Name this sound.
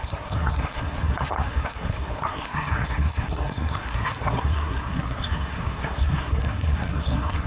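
insect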